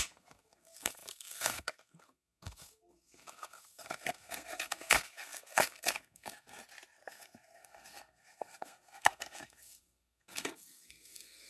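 Hot Wheels blister card being torn open by hand: the cardboard backing ripping and the plastic blister crinkling, in a run of short, irregular tearing and crackling sounds.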